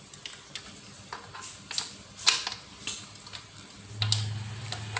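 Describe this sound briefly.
Scattered clicks and knocks of welding-cable connectors being pushed and twisted into the front-panel sockets of a Lakoni Falcon 120e inverter welder.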